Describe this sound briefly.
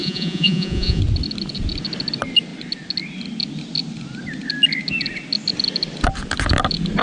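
Small songbirds chirping repeatedly in woodland.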